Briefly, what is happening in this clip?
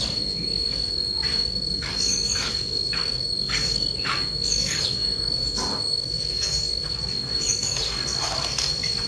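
Birds chirping again and again over a steady high-pitched insect drone.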